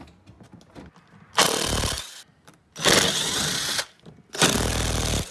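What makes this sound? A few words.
power driver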